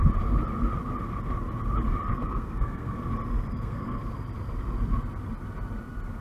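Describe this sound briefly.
Motorcycle riding at a steady road speed: the engine runs under a low rumble of wind on the microphone, with a thin steady whine above it.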